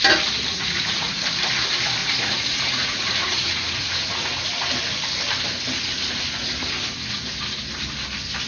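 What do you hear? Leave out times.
A steady hiss throughout.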